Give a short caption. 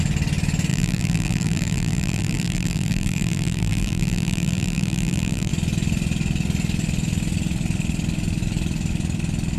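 Small engine of an outrigger fishing canoe idling.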